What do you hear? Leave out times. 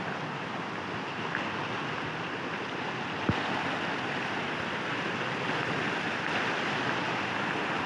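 Steady rush of a shallow rocky stream running over stones, an even hiss of water.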